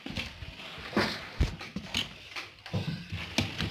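Handling noise: irregular knocks and rustles as a phone is moved about.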